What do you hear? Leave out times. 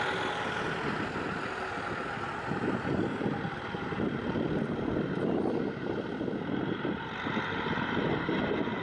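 Kubota tractor's diesel engine running steadily under load while pulling a disc plough through the soil.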